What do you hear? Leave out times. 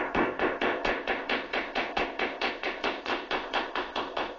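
Small hammer tapping a brass block against a steel lock plate.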